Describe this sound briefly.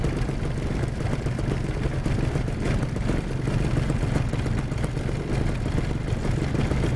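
Paramotor's Solo two-stroke engine running steadily in flight, a constant low drone.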